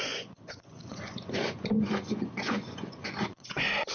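Close-miked chewing and wet mouth noises, an irregular run of crunchy, crackly bursts, loudest at the start and again near the end.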